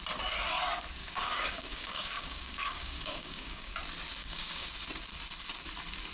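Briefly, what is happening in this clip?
Food sizzling steadily in a frying pan on a gas stove, while a metal ladle stirs and scrapes in a pot.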